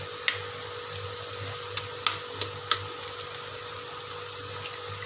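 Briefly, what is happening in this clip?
Cauliflower masala frying in an aluminium kadai, a steady quiet sizzle over a faint hum.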